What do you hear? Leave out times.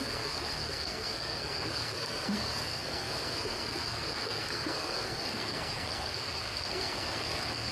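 Insects trilling in a steady high-pitched drone, with a constant hiss underneath.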